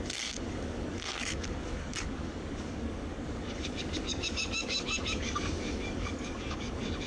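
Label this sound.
peregrine falcon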